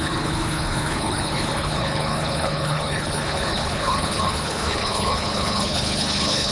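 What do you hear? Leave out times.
A steady low machine hum, as of a motor running.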